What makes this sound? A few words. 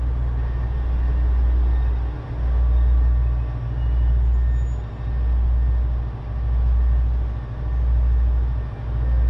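train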